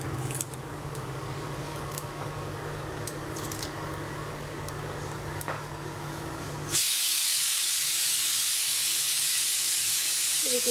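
Mustard seeds, urad dal and fenugreek frying in hot sesame oil, with a few scattered faint pops and crackles over a low hum. About seven seconds in, a much louder steady hiss starts abruptly and runs on.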